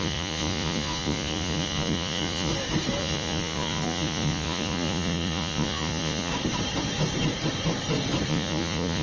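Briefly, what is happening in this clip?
Furness Railway No. 20, an 1863 Sharp Stewart 0-4-0 steam locomotive, running under steam with a fast, even exhaust beat and steady steam hiss, mixed with the rumble and clatter of train wheels on rail.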